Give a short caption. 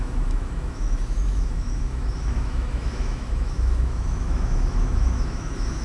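A small bird chirping.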